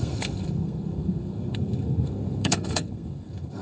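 Toyota Agya's 1KR three-cylinder engine running at idle just after being started with the key, a steady low hum, with the keys on the ignition key ring clicking twice shortly before the end.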